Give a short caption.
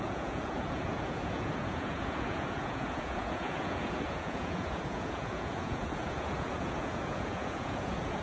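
Steady rushing roar of Takakkaw Falls, the falling water making an even noise without a break.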